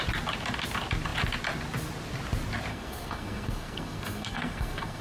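Keys of a Microsoft Wired Keyboard 600 membrane keyboard pressed in quick, irregular clusters, several at a time. The key clicks are quiet and soft, coming thickly for about the first two seconds and more sparsely after that.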